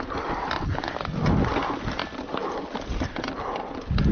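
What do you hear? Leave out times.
Mountain bike ridden over a rough trail: a constant rattle and clatter with irregular knocks and thumps as it runs over bumps.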